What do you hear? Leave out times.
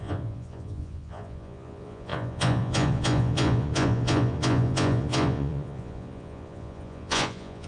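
Hand hammer striking a hot railroad spike clamped in a blacksmith's post vise. A couple of light taps.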